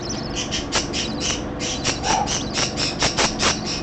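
A small pet animal's feeding sounds: a run of short, high squeaks that come faster and closer together in the second half.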